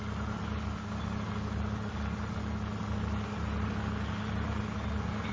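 Steady low hum with faint hiss and no distinct events: the background noise of an old film soundtrack.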